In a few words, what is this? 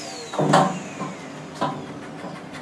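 blow dryer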